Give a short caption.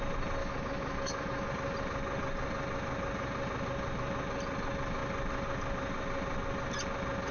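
Tractor engine running.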